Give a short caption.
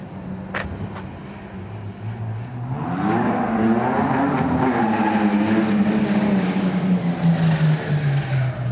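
Off-road buggy engine revving hard in several quick rises and falls.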